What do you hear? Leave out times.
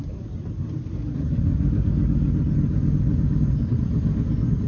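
River speedboat's engines running low.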